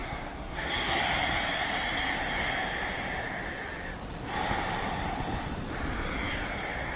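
A woman breathing slowly and deeply through the open mouth: one long breath of about three and a half seconds, then two shorter ones.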